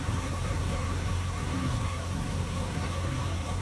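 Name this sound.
tractor engine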